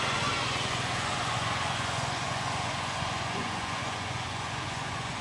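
Steady outdoor background hiss with no distinct events, slightly louder in the first half.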